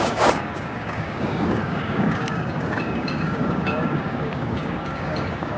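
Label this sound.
wind noise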